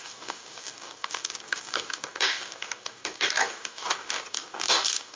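Rustling and crinkling of a padded helmet liner being handled and pressed into the helmet shell, broken by several sharp clicks.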